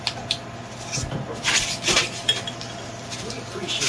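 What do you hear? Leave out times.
Metal loop carving tool scraping and gouging out the inside of a clay box, in several short, uneven strokes.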